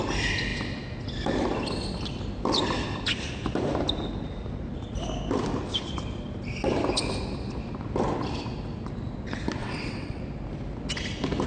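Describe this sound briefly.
Tennis balls struck by racquets and bouncing on a hard court in a rally.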